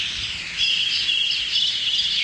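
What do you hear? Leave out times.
Many small birds chirping and twittering continuously in a dense chorus.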